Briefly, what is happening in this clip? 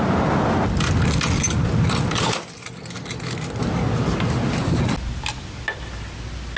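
Keys jangling and a key clicking in a glass door's lock as it is unlocked.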